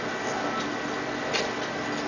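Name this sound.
tin can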